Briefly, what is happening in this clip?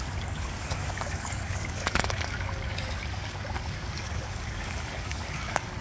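Water trickling through the shallow pools beneath the Pentagon Memorial benches, over a heavy low rumble of wind on the microphone.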